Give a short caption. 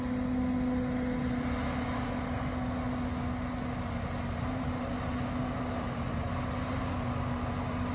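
Tigercat 234 knuckleboom log loader's diesel engine running steadily under hydraulic load as the boom swings and the grapple picks up and loads logs.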